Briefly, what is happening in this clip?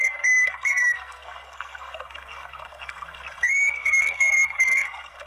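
Orange-headed thrush calls over steadily running water.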